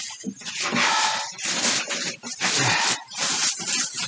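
A man breathing hard and noisily after exercise: heavy breaths, each about half a second long, roughly one a second.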